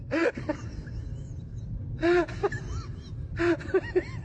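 A person's voice in three short, breathy bursts, each rising and falling in pitch, over a steady low rumble.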